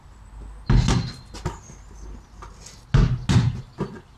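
Basketball thudding on hard surfaces: two quick hits about half a second in and two more about two and a half seconds in.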